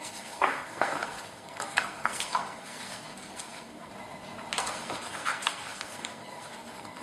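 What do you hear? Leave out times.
Paper pages of a hand-sewn notebook rustling and shifting as the signatures are handled and linen thread is drawn through the sewing holes: a string of short, soft rustles.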